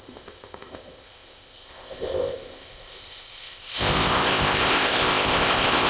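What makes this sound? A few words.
escaping gas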